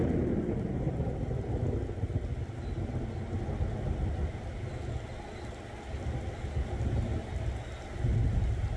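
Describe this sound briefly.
Heavy rain falling steadily.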